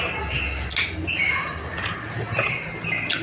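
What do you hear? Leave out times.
Eating rice by hand from a ceramic plate: fingers mixing, squeezing and scooping the rice, with chewing and a few sharp clicks of fingers or nails against the plate.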